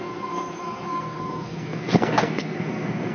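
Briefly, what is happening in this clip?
Automatic car wash machinery running steadily, with its hanging cloth curtains and brushes working over a foam-covered car.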